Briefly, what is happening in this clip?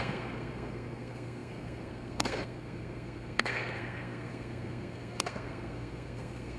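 Baseballs smacking into leather gloves in a game of catch: about ten sharp pops at irregular intervals, each echoing briefly around a large indoor fieldhouse, over a steady low hum.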